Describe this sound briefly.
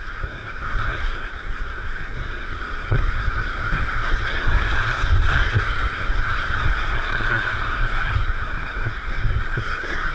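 Rushing whitewater of a river in spate, with water splashing against a kayak's bow and paddle strokes, as a steady rush with irregular low thumps throughout.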